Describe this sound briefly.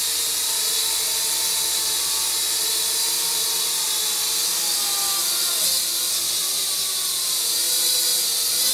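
AVATAR YD-711 (AT-99) toy quadcopter's small electric motors and propellers running with a steady high whine while the craft scoots and tips on the floor without lifting off.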